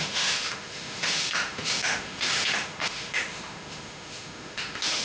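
Sticky lint roller rolled over dark clothing in a run of short rasping strokes, its adhesive sheet crackling as it picks up pet hair; the strokes stop a little past halfway, with one more near the end.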